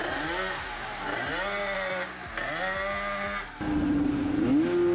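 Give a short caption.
Two-stroke engine of a home-built Honda Odyssey ATV with an expansion chamber.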